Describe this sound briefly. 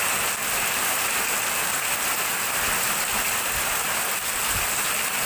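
Heavy downpour, a steady hiss of rain with water streaming off the edge of a corrugated roof and splashing on the ground below.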